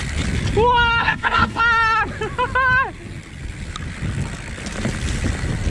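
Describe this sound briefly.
Wind buffeting an action camera's microphone and a mountain bike rolling over a dirt trail, a steady low rumble.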